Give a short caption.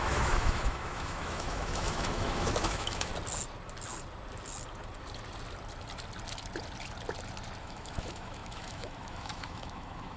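Steady rush of a shallow river flowing over stones.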